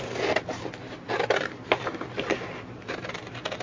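Small fussy-cutting scissors snipping through printed paper: a string of soft, irregular snips as a small piece is cut out from a sheet.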